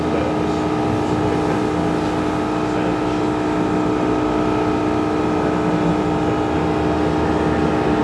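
A steady mechanical hum with a low held tone, growing a little louder near the end.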